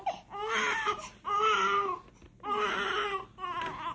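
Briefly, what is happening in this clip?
Newborn baby crying.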